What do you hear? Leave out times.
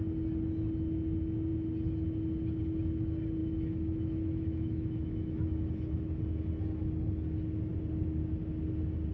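Boeing 737's CFM56 turbofan engines at climb power after take-off, heard inside the cabin.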